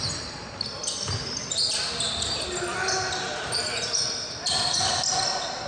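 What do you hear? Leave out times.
Sounds of a basketball game in a large hall: a ball bouncing on the court as sharp thuds, and players calling out, all with the hall's echo.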